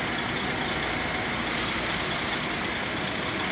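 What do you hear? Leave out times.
Steady rumble of road traffic and idling buses.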